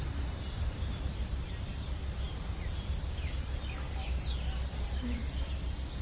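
Steady low background rumble with a few faint, short, high bird chirps over it, mostly in the middle of the stretch.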